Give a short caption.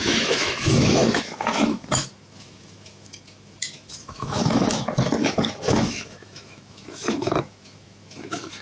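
Cardboard laptop box being handled and turned: bursts of scraping and crackling with sharp clicks, in several separate spells with quiet between.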